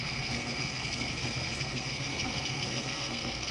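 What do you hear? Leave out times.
Several hammer blows on a steel bar.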